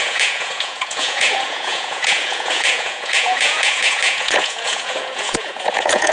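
Airsoft guns firing: a steady string of sharp clicking shots, about three a second. A single sharper crack comes about five seconds in, and a faster, louder flurry of shots near the end.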